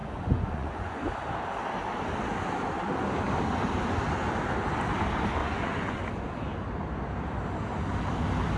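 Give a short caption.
City street traffic.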